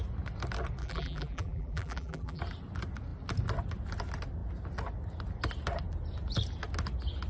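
Cat clawing and gnawing at a car tyre: a rapid, irregular run of small clicks and scratches over a steady low rumble.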